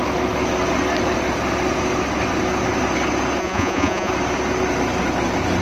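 Wheel loader diesel engine idling steadily, an even mechanical noise that holds at one level throughout.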